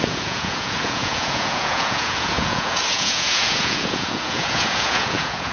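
A convoy of cars passing on a wet road, their tyres hissing through the water, loudest as one goes by close a little past halfway. Wind rumbles on the microphone.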